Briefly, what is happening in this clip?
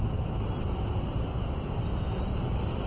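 Steady low rumble of a motorcycle engine and road noise while riding through slow, congested city traffic.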